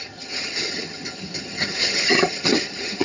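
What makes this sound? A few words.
power drill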